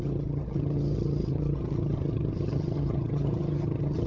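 Motorcycle engine running at steady low revs as the bike picks its way over a loose rocky track, with stones scraping and clattering under the tyres.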